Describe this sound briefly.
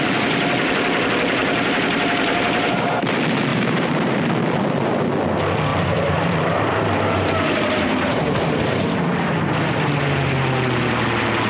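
Rapid, continuous shipboard anti-aircraft gunfire, shots overlapping into a dense barrage. An aircraft engine drones underneath.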